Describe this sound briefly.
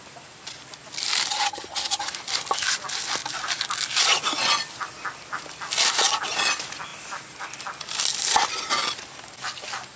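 A cleaver chopping galangal on a wooden cutting board.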